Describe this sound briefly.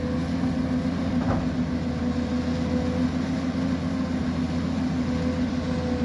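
Hyundai crawler excavator's diesel engine running steadily under hydraulic load while it digs.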